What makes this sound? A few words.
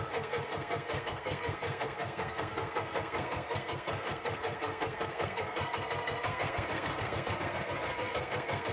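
boat engine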